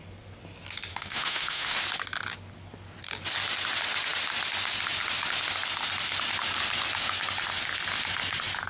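Aerosol can of flat black spray paint hissing as it mists a light guide coat onto primed motorcycle fairings. There is a short burst of about a second and a half, a brief puff, then a long burst of about five seconds.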